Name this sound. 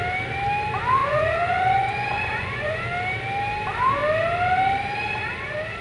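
siren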